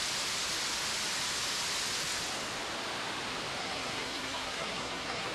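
Loud, steady roar of a waterfall's rushing water. The highest hiss dulls a little about halfway through.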